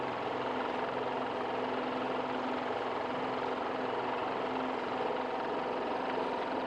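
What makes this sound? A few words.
engine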